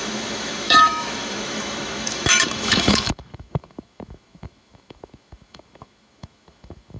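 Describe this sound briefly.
Knocks and clinks of something being handled on a tabletop over a steady hiss.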